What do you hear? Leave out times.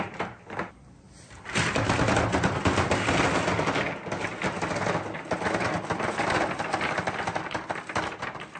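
Billiard balls rolling down a chute and clacking into one another.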